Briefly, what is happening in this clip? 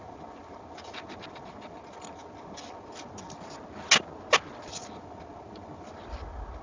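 Small metal parts, an Allen key and an aluminium regulator housing, handled on a bench mat: faint rustling and scraping.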